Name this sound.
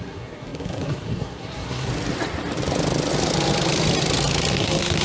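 go-kart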